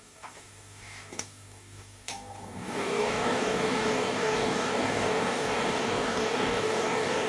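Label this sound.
hot air station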